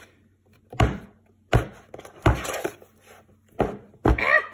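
Clumps of kinetic sand and hands thudding down on a plastic play tray, about six dull thunks at uneven intervals.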